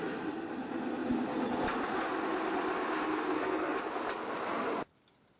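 A bamboo train (norry) running along the rails: a small engine and the wheels rattling over the track make a loud, dense clatter with a few sharp clacks. It starts and stops abruptly, about five seconds long, and a much quieter background follows.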